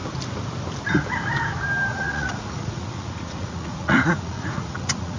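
A rooster crowing once: a drawn-out call that ends on a held note about two and a half seconds in. A short, loud noise follows about four seconds in.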